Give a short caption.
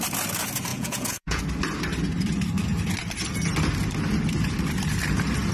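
Industrial shredder running and shredding scrap: a loud, continuous grinding noise over a low machine rumble.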